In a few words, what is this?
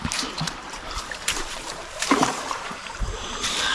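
splash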